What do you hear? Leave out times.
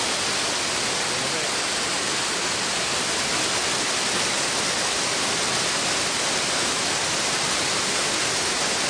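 Steady rush of a tall waterfall, about 70 metres high, falling into the forest below.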